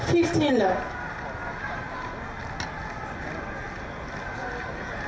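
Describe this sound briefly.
Padel point being played: the ball popping off the rackets in a rally over a steady murmur of spectator voices.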